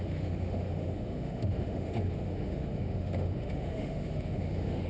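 Boat engine running at idle speed with a steady low hum, and two sharp knocks about a second and a half and two seconds in.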